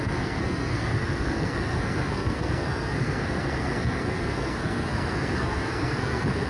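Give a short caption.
Muddy flash-flood torrent rushing down a stony river bed: a loud, steady, deep rush of water.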